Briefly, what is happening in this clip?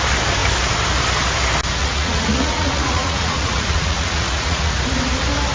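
Steady rushing hiss of water from the garden's mist sprayers and small stream, with a low rumble under the first part.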